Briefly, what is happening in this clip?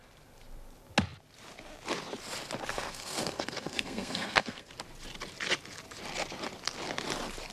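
Axe chopping into a standing Siberian pine trunk.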